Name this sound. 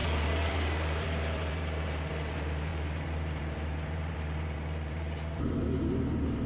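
tractor engine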